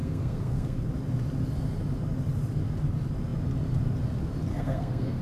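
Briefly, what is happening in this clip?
Car engine running with a steady low rumble, heard from inside the car's cabin.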